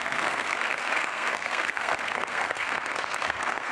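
Conference audience applauding, a steady sustained clapping in a large hall.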